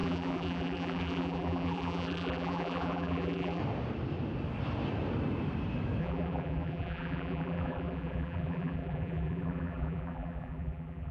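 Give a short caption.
Mitsubishi CRJ-702ER regional jet taking off on its two rear-mounted General Electric CF34 turbofans.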